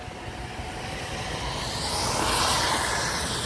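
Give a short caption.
A vehicle passing on the rain-wet road.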